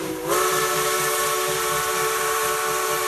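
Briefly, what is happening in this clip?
Steam locomotive working with a steady rhythm of exhaust chuffs.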